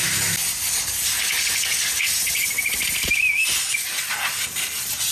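Compressed-air blow gun hissing steadily as it blows dust out of a scooter's CVT cover, cutting off suddenly near the end.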